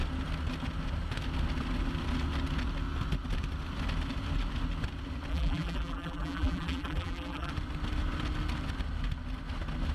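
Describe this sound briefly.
Kawasaki Vulcan 900 LT cruiser's V-twin running steadily at highway speed, with loud wind rush over the microphone.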